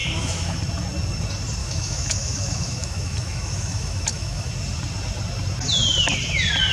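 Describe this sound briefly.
Short, high animal calls, each sliding down in pitch.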